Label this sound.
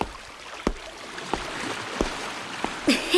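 footsteps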